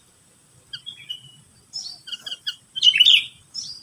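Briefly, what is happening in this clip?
Sooty-headed bulbul chirping: a steady string of short calls.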